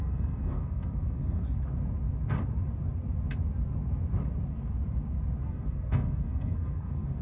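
Takao Tozan cable car (funicular) running downhill on its track, heard from inside the car: a steady low rumble with occasional sharp clicks and knocks from the track.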